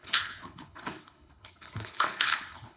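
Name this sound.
plastic packaging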